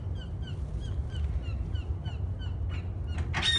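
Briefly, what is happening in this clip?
Blue jay calling.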